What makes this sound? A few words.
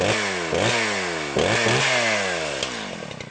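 chainsaw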